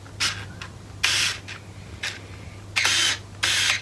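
Nikon F801S 35mm SLR firing several frames: about five separate bursts of shutter and mirror clack with the whirr of its built-in motor advancing the film, the longer bursts lasting about a third of a second.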